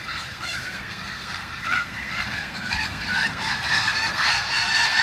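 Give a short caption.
A large flock of snow geese honking continuously in a dense, overlapping chorus.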